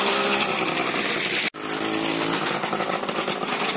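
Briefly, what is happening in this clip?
Two-stroke bike engine ridden round a wooden wall of death, its pitch rising and falling again and again as the rider revs and changes up through the gears while circling.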